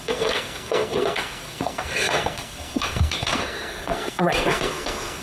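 Plastic lid and pitcher of a Ninja blender clicking and knocking as they are fitted and locked onto the base, in a series of irregular clicks; the blender motor is not running.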